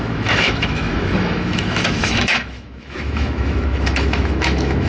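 HP Smart Tank 500 inkjet printer running a test: plastic clicks and clunks from its mechanism over a steady low motor hum, with one sharp click about two and a half seconds in.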